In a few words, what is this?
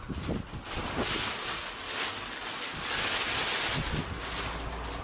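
plastic bag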